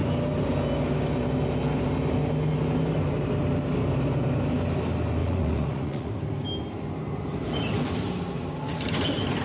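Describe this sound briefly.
Mercedes-Benz Citaro city bus heard from inside the passenger cabin.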